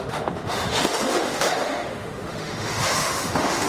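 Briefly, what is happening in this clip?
Long corrugated steel roof panel being slid across steel purlins: a continuing metallic scrape, with several sharp knocks and clanks of the sheet against the framing.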